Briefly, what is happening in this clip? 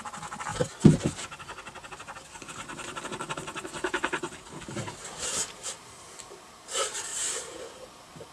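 Electric drill boring countersunk holes into plywood in a string of short trigger bursts.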